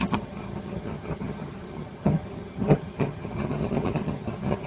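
Light clicks and knocks of hardware being handled: nylon-insert lock nuts being fitted by hand onto the bolts of a dump cart's metal under-frame, with two louder knocks a little past the middle.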